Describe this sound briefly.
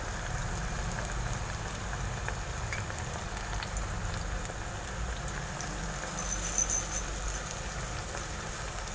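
Sliced shallots and curry leaves sizzling in hot oil in a stainless steel pot, a steady hiss.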